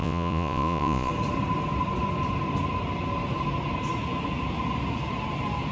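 Sydney Trains Waratah A set electric multiple unit running in along the platform, slowing, its IGBT-VVVF traction inverters giving a steady whine over the wheel and motor rumble. A second, lower inverter tone slides down in pitch near the end as the train brakes.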